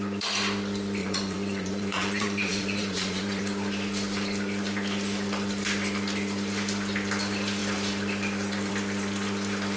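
A steel ladle clinks sharply against a steel kadai about half a second in, and more lightly about two seconds in. Between the clinks, thick masala gravy with paneer bubbles and sputters softly over high heat, over a steady low hum.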